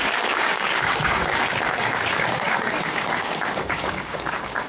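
Audience applauding. The applause is loud at first and thins out to scattered claps near the end.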